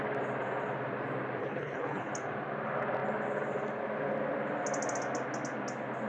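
Search-and-rescue helicopter running steadily: a loud, even engine and rotor noise with a low hum.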